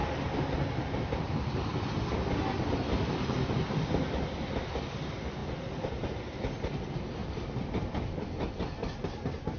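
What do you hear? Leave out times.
Train passing close by on the line through a station.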